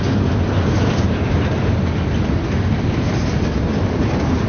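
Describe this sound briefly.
Freight train's boxcars and gondolas rolling past close by: a steady rumble of steel wheels on rail, with scattered clicks and clatter.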